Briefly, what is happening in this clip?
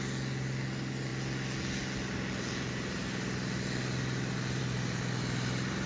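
A John Deere farm tractor's diesel engine pulls hard under load, dragging a weight-transfer sled.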